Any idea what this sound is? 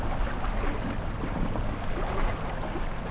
Soundscapes > Nature
The Normandy sea 2
English Channel sea from normandie, Granville. Recorded on December 31, 2025 with Stogie's microfon in a ZOOM F3.